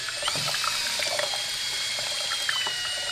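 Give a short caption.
A drill spinning a mixing paddle in a plastic cup of two-part expanding foam, with a steady motor whine and light clicking of the paddle against the cup.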